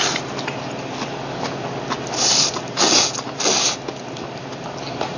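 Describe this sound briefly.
Noodles being slurped from a bowl of clear beef soup: several wet slurps at intervals.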